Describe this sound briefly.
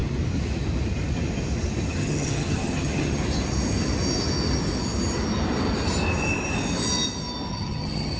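Freight cars of a CSX mixed freight train rolling past: a steady rumble of wheels on rail.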